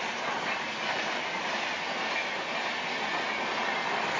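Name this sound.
train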